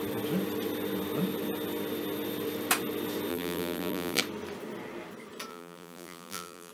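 Steady electrical buzz from the high-voltage supply driving a glowing gas discharge tube, with an occasional sharp tick. A loud click about four and a half seconds in, as it is switched off, cuts the buzz, leaving faint handling clicks.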